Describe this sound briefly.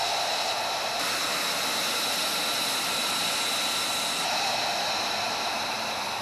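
F-35B Lightning II's Pratt & Whitney F135 turbofan running at taxi power: a loud rush with a steady high whine, broken by several abrupt cuts.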